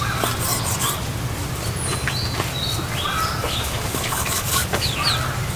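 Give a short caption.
Chickens clucking and small birds chirping in short, scattered calls, over a steady low rumble. A knife taps now and then as it slices raw beef kidney on a wooden cutting board.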